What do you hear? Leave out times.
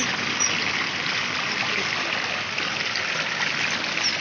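Water rushing steadily through a cut in a mud bank and churning into a pond.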